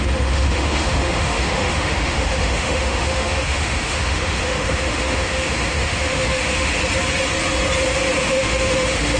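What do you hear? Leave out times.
Unrebuilt Bulleid West Country class steam locomotive 34092 City of Wells running slowly into a station, growing steadily louder as it draws close and passes.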